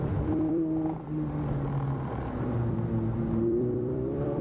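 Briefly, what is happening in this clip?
Toyota Echo's 1.5-litre four-cylinder engine heard from inside the cabin, pulling hard on track.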